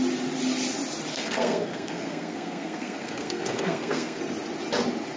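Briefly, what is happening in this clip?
Cardboard, paper and plastic wrap rustling and knocking as a parcel is handled.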